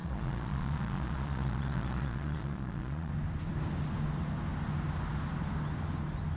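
Steady road-traffic noise with a continuous low engine-like hum underneath.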